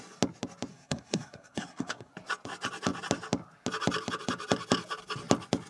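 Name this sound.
pencil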